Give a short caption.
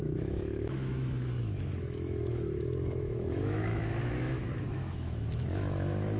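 Dirt bike engine running hard while being ridden, its pitch rising and falling again and again as the throttle is worked.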